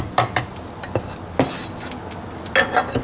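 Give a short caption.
Repeated sharp metallic clinks and clicks, coming in short clusters, from a wrench working a threaded crankshaft installer tool as the crankshaft of a 1970 Yamaha HS1 90cc twin is drawn into its crankcase.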